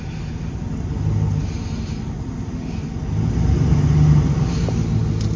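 Dump truck engine running with a low rumble, briefly louder about one and a half seconds in and growing louder again from about three and a half seconds in.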